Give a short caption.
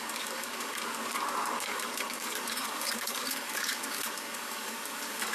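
Irregular light clicks and taps of metal chassis parts and circuit boards being handled as an LCD monitor is taken apart.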